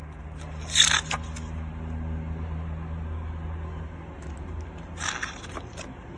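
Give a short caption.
Pages of a glossy CD booklet being turned by hand.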